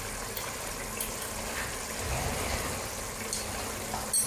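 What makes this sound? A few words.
cooking pot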